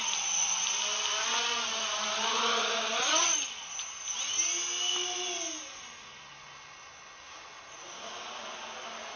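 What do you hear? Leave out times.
Small quadcopter's electric motors and propellers whining in flight, the pitch wavering up and down as the throttle changes.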